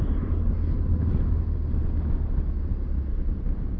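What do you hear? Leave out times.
BMW R1200GS boxer-twin engine running steadily at road speed under wind noise on the bike-mounted microphone.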